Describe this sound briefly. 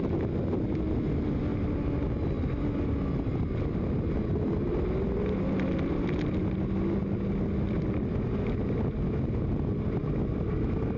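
Racing sport bike engine recorded from a camera mounted on the bike at speed, its note climbing and dropping over and over through gear changes and corners, under a heavy, loud rush of wind noise.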